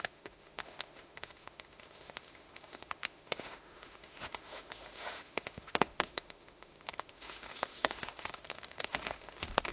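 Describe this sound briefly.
Handling noises from gloved hands working a saw blade and a wooden stick: scattered small clicks, rustles and crinkles.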